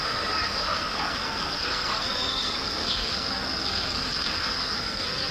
Monção, Portugal - Monção ambient
Monção general ambient. DAT recording (Tascam DAP1), cardioid mic (AKG CK91)
12 June 2005, 11:15